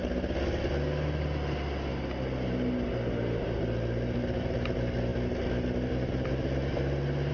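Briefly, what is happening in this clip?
Massey Ferguson 202 Workbull backhoe tractor's four-cylinder gasoline engine running steadily just after starting, with its oil-fouling #1 spark plug freshly cleaned.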